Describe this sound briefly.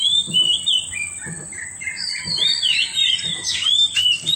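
Several birds chirping and twittering in quick repeated phrases, over a steady high-pitched whine.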